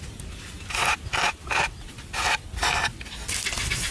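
Hands rubbing and mixing spice-marinated quail pieces in a pot: five short rubbing strokes, roughly half a second apart.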